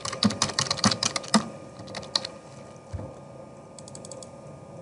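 Typing on a computer keyboard: a quick run of key clicks in the first second and a half, a few more about two seconds in, and a short fast burst of clicks about four seconds in.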